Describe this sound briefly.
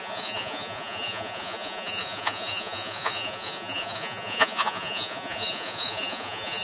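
Night insect chorus of crickets and other insects.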